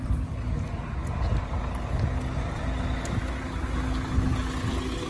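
Street traffic: a heavy vehicle's engine running with a steady low rumble and hum, over general traffic noise.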